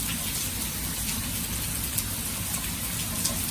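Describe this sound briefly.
Steady rain falling on open water and grass: an even, constant hiss with scattered ticks of individual drops, over a low rumble.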